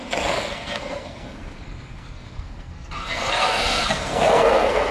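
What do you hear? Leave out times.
Large 8S brushless electric RC monster truck being driven hard over loose dirt and wood chips: repeated bursts of motor whine rising and falling as it accelerates and lets off, with wind on the microphone.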